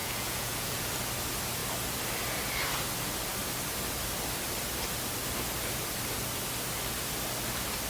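Steady hiss of background noise with a faint low hum underneath.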